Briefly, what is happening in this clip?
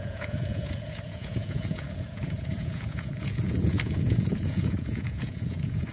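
Wind buffeting a phone's microphone while moving quickly along a path, a steady low rumble.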